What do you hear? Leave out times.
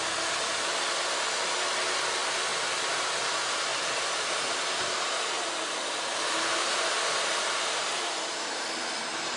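Electric drill spinning a small wire cup brush against the tin-plate cab of a toy train, scouring off rust: a steady whine with a scratchy hiss.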